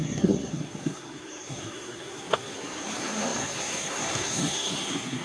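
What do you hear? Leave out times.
Radio-controlled model aircraft flying overhead.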